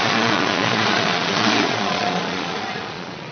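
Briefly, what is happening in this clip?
A pack of dirt-track hobby stock race cars accelerating past on a restart.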